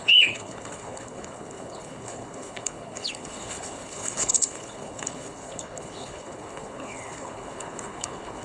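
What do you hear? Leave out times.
Small songbirds chirping and twittering in short high notes.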